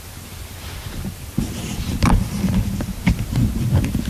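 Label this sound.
cat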